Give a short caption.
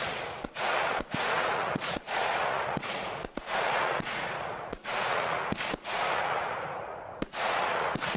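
Bright Sky Fireworks 'Pyrotastic' 70-shot firework cake firing.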